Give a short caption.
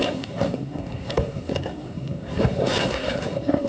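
Handling noises: a paper gift bag rustling and a cardboard box knocking and scraping on a wooden floor, in irregular short rustles and taps.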